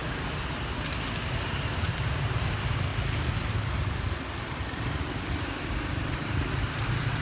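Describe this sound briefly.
Steady low rumble of road traffic.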